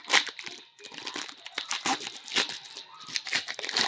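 Foil wrapper of a 2015-16 SP Game Used hockey card pack crinkling and crackling in an irregular run as it is torn open by hand, with a brief lull about a second in.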